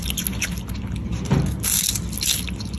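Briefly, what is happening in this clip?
Striped skunk biting and chewing a celery stalk: irregular sharp crunches of the crisp stalk, now sparse, now in quick runs.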